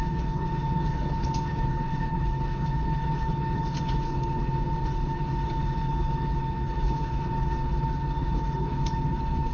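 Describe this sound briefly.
Airbus A319 cabin noise while taxiing after landing: the engines run at idle over a dense, steady low rumble, with a steady whine throughout.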